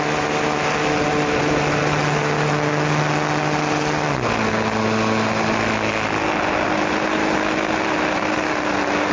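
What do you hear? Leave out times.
O.S. .40 glow engine of a Calmato Sport 40 RC plane running steadily in flight, with heavy wind rush over the onboard camera.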